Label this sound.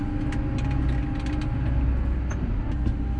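tractor engine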